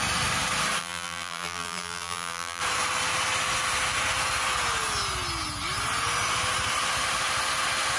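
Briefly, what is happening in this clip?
Makita 100 V, 720 W angle grinder running free with no disc fitted, at a steady high whine.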